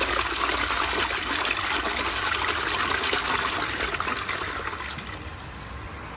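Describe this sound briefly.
A 1990 Vaal Hibiscus close-coupled toilet flushing.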